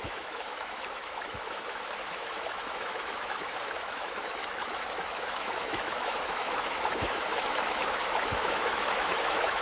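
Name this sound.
running water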